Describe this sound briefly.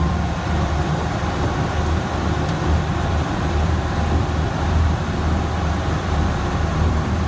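The engine of an amphibious WWII-style DUKW "Duck" running steadily under way on the water, heard from the open passenger compartment. A loud low drone carries a whining tone on top that shifts slightly in pitch a few times.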